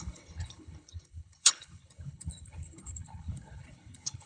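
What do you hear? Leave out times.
Inside a moving car: an uneven low rumble of road and engine noise, with scattered sharp clicks and ticks at irregular moments, like interior rattles.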